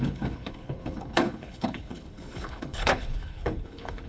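Several short clicks and knocks of hands working in a van door's bare metal inner panel and lock parts, with the door card removed; the loudest knock comes about a third of the way in.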